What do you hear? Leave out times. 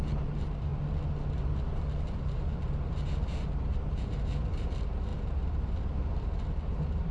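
Steady low drone of a bus's engine and road noise heard from inside the moving bus.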